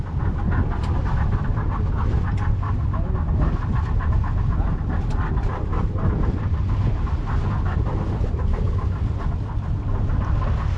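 Steady low rumble aboard a fishing boat at sea, with a few sharp knocks.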